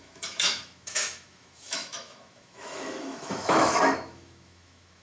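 Aluminum extrusion table saw fence and its T-square head being handled and set onto the saw's rail: three short metallic clacks in the first two seconds, then a longer, louder scraping clank just before four seconds in.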